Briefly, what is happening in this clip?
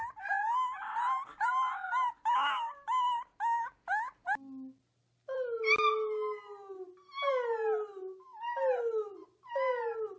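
Beagle puppies give quick, high, wavering yips and little howls.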